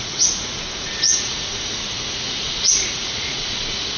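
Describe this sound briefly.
Steady high insect hum in forest.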